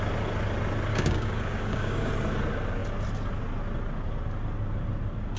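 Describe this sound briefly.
Truck's diesel engine idling with a steady low hum.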